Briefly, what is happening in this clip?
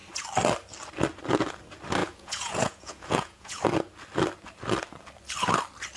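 Biting and chewing a thin disc of hard ice dusted with matcha powder: a rapid, continuous run of sharp crunches.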